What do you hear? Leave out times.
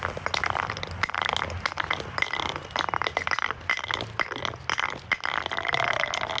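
Glass bottles clinking, cracking and breaking: a long run of sharp clinks and cracks.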